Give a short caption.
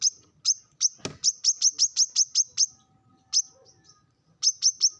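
Male brown-throated sunbird singing its territorial call to rivals.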